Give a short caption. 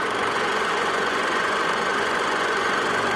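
Film projector running, added as the soundtrack: a steady mechanical whirring and clatter with a constant high whine above it.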